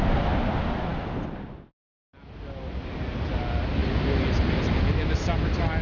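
Steady roar of the Horseshoe Falls' water crashing into the plunge pool, mixed with wind buffeting the microphone. It fades out about two seconds in, drops to a short silence, then a similar steady rush of water and wind comes back.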